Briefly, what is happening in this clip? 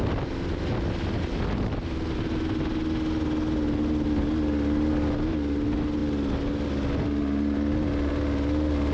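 Open dune buggy's engine running at a steady cruising speed over a desert dirt trail, with wind and tyre noise.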